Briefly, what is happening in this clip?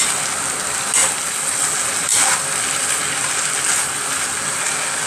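Chicken and mixed vegetables sizzling steadily in a pan as they are stirred.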